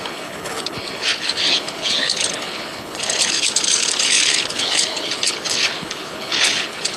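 Via ferrata climbing gear in use: metal carabiners clicking and scraping against the steel cable and rungs, with rustling of clothing and pack, in irregular bursts and sharp clicks.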